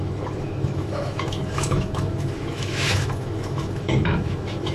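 Light cookware handling: a pot lid and glass bowl clinking while sliced onions are pushed by hand into a pot of simmering chicken broth, with a short rustle of onions and one sharper knock about three and a half seconds in.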